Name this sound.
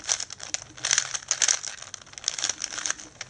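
puzzle cube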